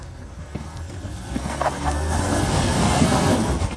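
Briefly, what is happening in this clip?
Jeep Wrangler Rubicon engine revving hard under load as it climbs a steep rock ledge, with tyres scrabbling and spinning on rock and loose stones.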